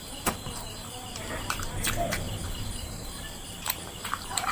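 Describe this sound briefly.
Close-up eating sounds as chicken curry is eaten by hand: chewing, lip smacks and scattered sharp clicks of fingers and food on a plate. A faint steady high-pitched chirring runs underneath.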